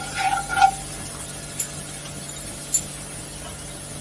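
A plastic slotted spoon scraping and squeaking against a nonstick kadai for about the first second, stirring cumin and ajwain seeds in hot oil. After that the oil sizzles steadily around the seeds, with a couple of small pops.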